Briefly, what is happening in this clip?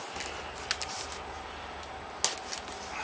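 A cardboard box being handled and opened: irregular crackles, scrapes and clicks of cardboard and packing tape.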